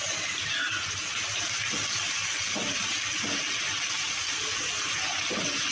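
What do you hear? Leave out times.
Sliced onions sizzling steadily in hot oil in a nonstick kadai.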